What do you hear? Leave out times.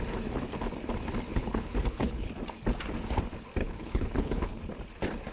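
Forbidden Dreadnought mountain bike riding down a rough, stony forest trail: tyres rumbling over dirt and rock, with frequent sharp knocks and rattles as the bike hits stones and roots.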